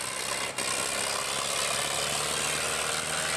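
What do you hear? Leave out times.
Two diesel tractor engines, an Indo Farm 3055 DI and a New Holland 3630, running hard under heavy load as the tractors pull against each other in a tug-of-war. The sound is loud and steady.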